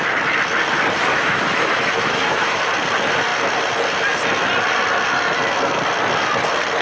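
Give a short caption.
Steady crowd noise from the stands of a velodrome: many voices blended into a continuous din, with no single voice standing out.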